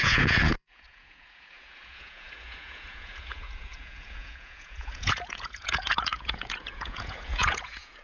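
Wind buffeting the microphone, cut off suddenly about half a second in; then a faint hiss and muffled water sounds from a camera at and under the surface, with a run of short splashes and sloshes from about halfway as a spearfisher in fins swims off towing his float.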